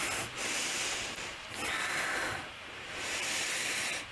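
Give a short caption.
A young woman breathing heavily through an open mouth, with gasps.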